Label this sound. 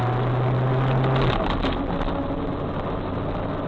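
car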